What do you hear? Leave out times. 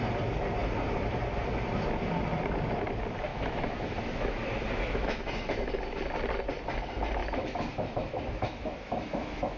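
Vekoma mine train roller coaster car rolling on its steel track with a heavy low rumble.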